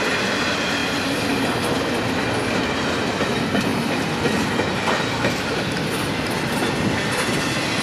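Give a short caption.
Norfolk Southern intermodal freight train's well cars, loaded with trailers and stacked containers, rolling past at speed with a steady rumble, clickety-clack and a high steady wheel squeal.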